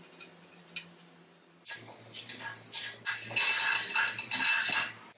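Steel parts of a homemade hole saw guide clinking and rattling as they are handled, a few light clicks at first, then a run of louder, ringing metal clinks in the second half that stops suddenly.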